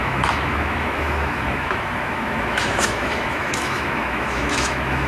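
A few faint clicks and light handling noises from a Samsung laptop keyboard being lifted out and turned over by hand, over a steady low hiss.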